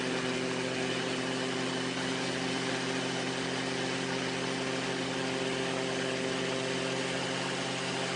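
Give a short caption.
Quicksilver ultralight's engine and propeller droning at a steady, unchanging pitch in level flight, over a constant hiss of rushing air.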